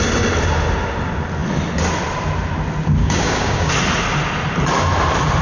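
Badminton rackets hitting a shuttlecock: a handful of sharp hits, roughly a second or so apart, over low thuds of footwork on the wooden court floor of a large sports hall.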